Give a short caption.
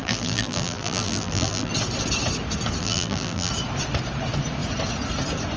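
Loaded sugar cane wagons of a cane train rolling past with a steady rumble and sharp clicks of wheels over the rail joints.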